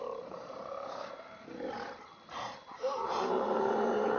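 South American sea lions calling from the colony: long, low, steady roars, one fading out after about a second and a half and a louder one starting about three seconds in, with a few short calls between.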